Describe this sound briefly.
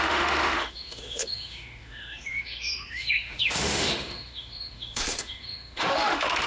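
A motor running steadily with an even, engine-like pitch.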